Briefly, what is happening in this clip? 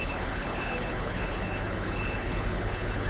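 Heavy diesel trucks idling with a steady low hum.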